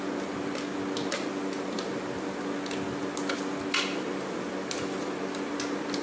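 Thick pastry cream being scraped out of a stainless steel pot into a baking tray: scattered light clicks of the utensil against the pot, with one sharper click about three and a half seconds in, over a steady low hum.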